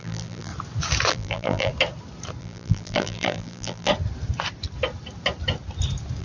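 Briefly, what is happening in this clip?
Scattered light clicks and taps of a knife against the metal grate of a charcoal kettle grill as steaks are cut into, at an irregular pace.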